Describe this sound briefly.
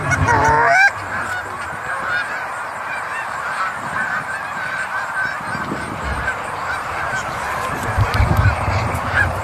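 Hunter blowing a Canada goose call, calling to an incoming flock of geese.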